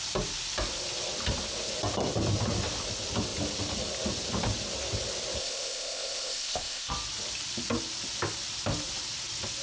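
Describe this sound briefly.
Breaded chicken gizzards deep-frying in a skillet of hot oil: a steady sizzle with scattered sharp crackles and pops.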